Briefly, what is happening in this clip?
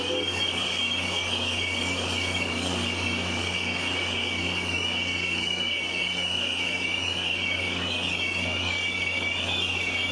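Passenger train's steel wheels squealing against the rails as the train rounds a curve at slow speed: a loud, steady, high-pitched squeal in two close wavering pitches, over a low steady hum.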